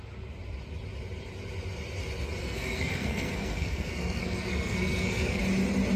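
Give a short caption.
EN71 electric multiple unit passing close by, its wheels running over the rails.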